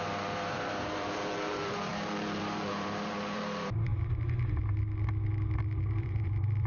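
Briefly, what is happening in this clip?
Evinrude 300 V6 two-stroke outboard running hard under way, a steady engine note over water rush and spray.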